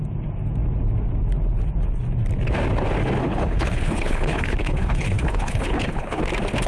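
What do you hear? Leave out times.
Road noise inside a car heard through a dashcam: a steady low rumble of engine and tyres on a wet highway, slowly growing louder.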